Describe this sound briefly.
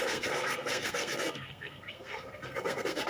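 Fingers rubbing leather oil briskly into a leather shoe's upper.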